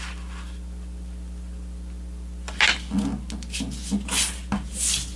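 A sheet of printer paper being folded in half and creased by hand: faint room tone at first, then a sharp paper snap about three seconds in, followed by soft rustles and a few quick swishes as the hands slide along the fold to press the crease.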